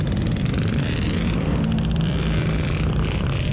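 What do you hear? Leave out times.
Quad bike (ATV) engine running under way off-road, its pitch rising and falling with the throttle over a heavy, steady rumble.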